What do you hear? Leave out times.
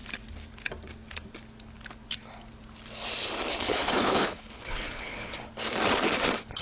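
Close-miked eating: chewing and wet mouth sounds of braised chicken with glass noodles, with several short, louder rushes of noise.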